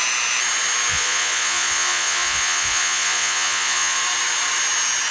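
Dremel 3000 rotary tool running steadily with a high-pitched whine, its diamond flame bit grinding feather groups into tupelo wood. The whine steps slightly higher about half a second in.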